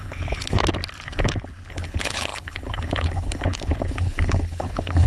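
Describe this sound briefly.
Wind buffeting the microphone of a board-mounted camera as a windsurf wave board planes over choppy sea, with water rushing and spraying under the hull and many short slaps as the board hits the chop.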